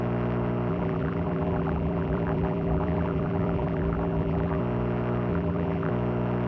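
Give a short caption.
A steady, unchanging droning hum made of many tones stacked together, with no change in pitch or level.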